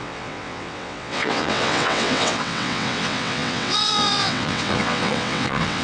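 Livestock bleating once, a short call about three and a half seconds in, with a few sharp wooden knocks from a plank gate being handled before and after it.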